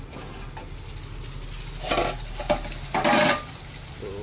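Chicken curry sizzling in an aluminium pan on a gas stove, with two loud metal clatters about two and three seconds in as the metal lid comes off the pan and the spatula scrapes it.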